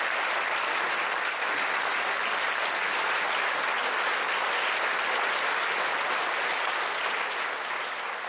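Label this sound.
crowd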